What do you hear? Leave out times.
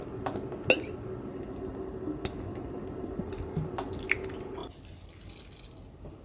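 Kitchen prep sounds: utensils and dishes clicking and tapping.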